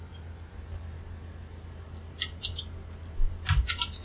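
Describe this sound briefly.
Computer keyboard and mouse clicking.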